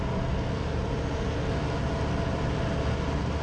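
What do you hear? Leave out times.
John Deere tractor's diesel engine running steadily under load, pulling a disc mower through standing grass, heard from the operator's seat.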